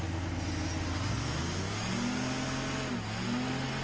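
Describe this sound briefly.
Racing hovercraft's engine and fan heard from on board, running loud and steady.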